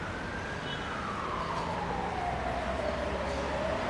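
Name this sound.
siren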